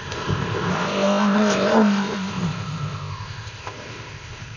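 Suzuki Jimny's engine revving up to a peak about one and a half seconds in, then easing off and dropping in pitch as the little 4x4 drives down off a muddy bank.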